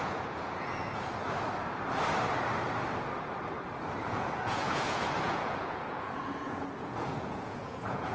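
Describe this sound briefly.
Loud, continuous din of a small live wrestling crowd echoing in a large, bare hall.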